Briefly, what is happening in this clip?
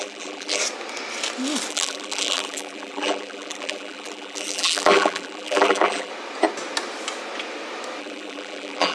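Paper packaging being handled: a cardboard coffee-bag box and a paper coffee-bag sachet crinkled, rustled and torn open, a dense run of crackles and small taps.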